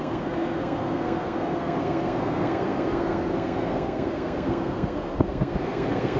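Toyota LandCruiser 200 series driving on beach sand: steady engine and tyre drone, with a couple of short knocks from bumps a little before five and a half seconds in.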